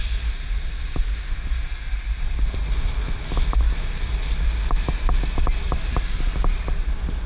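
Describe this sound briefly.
Wind rushing over a helmet-mounted action camera's microphone while cycling in traffic, a steady low rumble.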